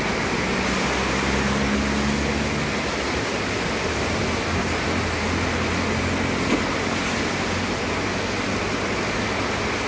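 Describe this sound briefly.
Heavy rain and cars driving through deep flood water on a street, with engines running under a steady rush of rain and water.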